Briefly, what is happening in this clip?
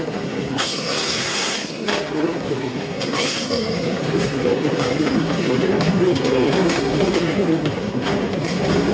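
Freight train wagons rolling past close by: a steady rumble of steel wheels on rail, broken by intermittent high-pitched wheel squeal and sharp clacks from the wheels.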